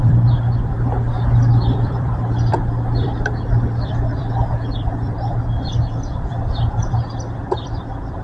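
Cessna Caravan's PT6 turboprop taking off in the distance: a steady low drone that fades over the last couple of seconds as the plane climbs away. Birds chirp throughout.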